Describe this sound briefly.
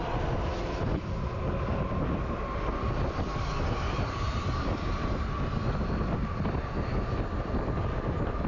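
Wind and road noise while riding an electric two-wheeler down a street.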